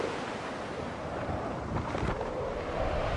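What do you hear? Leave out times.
Small lake waves washing onto a sandy shore, with wind.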